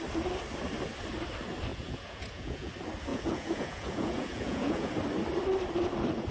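Small waves washing onto a sandy beach, with wind rumbling on the microphone and a low wavering hum throughout.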